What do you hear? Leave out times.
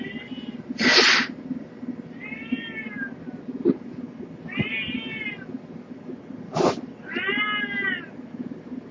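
Kittens about five weeks old meowing.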